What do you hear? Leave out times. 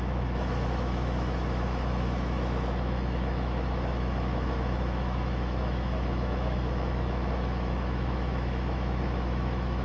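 Ice cream truck idling, a steady low engine hum.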